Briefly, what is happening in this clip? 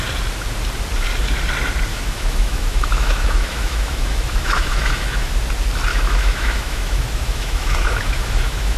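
A canoe being paddled across calm water.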